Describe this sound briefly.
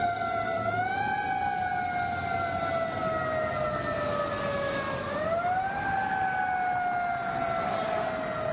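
Fire engine siren wailing.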